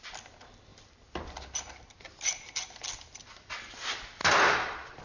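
Light knocks and clicks of hands and tools working on a dirt bike's front fork, with one much louder clunk about four seconds in that trails off into a rustling rush.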